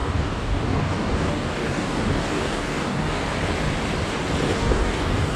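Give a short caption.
Sea surf washing over the rocks, with wind buffeting the microphone.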